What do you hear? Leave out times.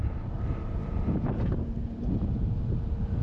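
Skid steer engine running close by.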